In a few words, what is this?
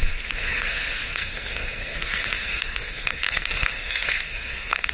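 rain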